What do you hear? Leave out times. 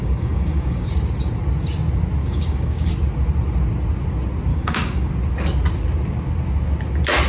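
Small clicks and knocks of boxes and a pen being handled, over a steady low hum.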